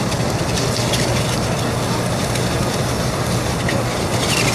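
Steady outdoor background noise, a low hum under a hiss, with a few faint light clicks.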